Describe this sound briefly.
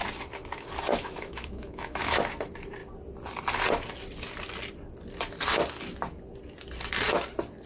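Kitchen knife slicing through a head of iceberg lettuce on a plastic cutting board: about six slow strokes, each a crisp crunch of the leaves ending in a sharp knock of the blade on the board.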